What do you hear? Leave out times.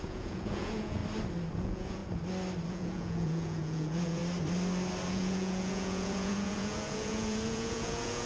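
A Pony-class dirt-track race car's engine, heard from inside the car, running hard for lap after lap.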